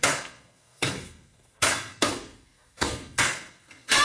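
Step team stomping and clapping in unison: sharp, echoing beats, mostly in pairs about half a second apart. Near the end the steppers give a loud shout.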